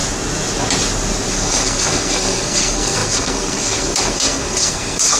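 Metal spatula scraping and stirring bitter gourd bhurji in an aluminium kadai as it is stir-fried, over a steady hiss. There are three sharp knocks of the spatula against the pan, about three and a half seconds in and near the end.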